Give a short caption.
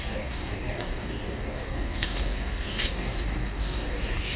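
Mandarin orange being peeled by hand, the rind giving a few sharp crackles, over a steady low hum with faint short chirps.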